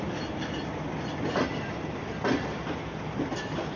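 Passenger coaches rolling slowly past, wheels clacking over the rail joints about once a second, with short squeals from the wheels.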